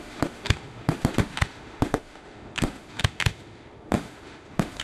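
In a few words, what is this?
fireworks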